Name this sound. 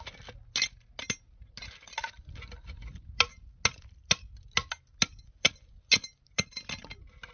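hammer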